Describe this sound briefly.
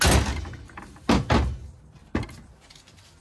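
A hammer striking a steel bar set through the cast-iron water injection valve of a Lister Q type vaporiser, knocking it apart.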